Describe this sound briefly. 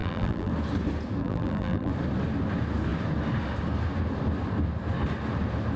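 Underground funicular car (Metro Alpin, built by Von Roll) running uphill through its tunnel, heard from inside the car: a loud, steady, low rumble of the running gear on the rails.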